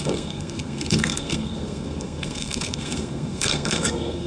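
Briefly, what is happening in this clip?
Light-blue plastic sculpting tools pressed and scraped into soft air-dry clay in a plastic pot.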